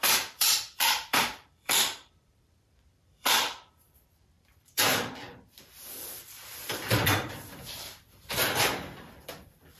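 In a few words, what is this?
dinner tray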